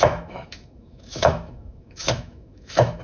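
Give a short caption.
Kitchen knife slicing a green onion on a wooden cutting board.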